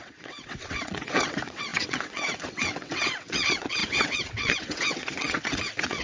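A rapid series of short, high, chirping animal calls, about three or four a second, keeping up throughout.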